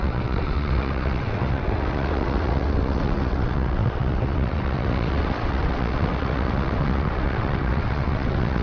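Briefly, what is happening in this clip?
Loud, steady rush of wind over the camera microphone mixed with the rumble of a drift trike's wheels rolling fast on asphalt during a downhill run.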